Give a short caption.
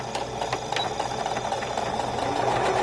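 Electric Singer sewing machine stitching a half-inch seam through layered cotton.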